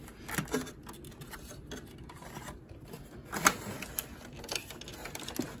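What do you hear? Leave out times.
Hands handling wiring and circuit boards inside a CRT monitor chassis: scattered small clicks, ticks and rubbing of wires and plastic.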